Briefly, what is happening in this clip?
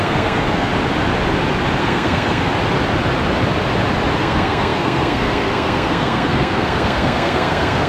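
Mountain stream rushing over rocks.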